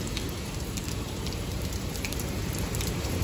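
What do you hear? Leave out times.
Steady rain falling on a wet street, with scattered drop clicks and a low rumble underneath, the overall noise growing steadily louder.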